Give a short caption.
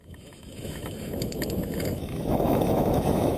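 Wind rumbling on the microphone of a camera moving along a mountain-bike trail, with scattered clicks and rattles from the bike over rough ground.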